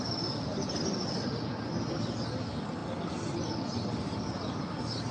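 Steady ambient hum of a large open mosque courtyard, with faint high chirps now and then.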